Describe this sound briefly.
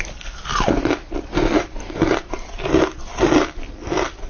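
Close-miked biting, crunching and chewing of frozen, ice-like chunks coated in green powder.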